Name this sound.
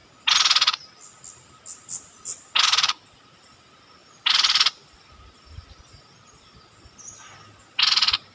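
bulbul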